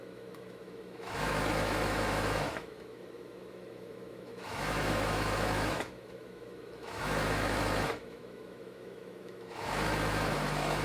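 Industrial overlock sewing machine running in four bursts of one to two seconds each, with short pauses between, as a stretched knit cuff is stitched onto a sleeve. A few sharp clicks near the end.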